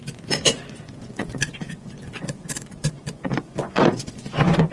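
Chopsticks clicking and tapping against a ceramic plate while food is turned over inside an oven, with two louder knocks near the end.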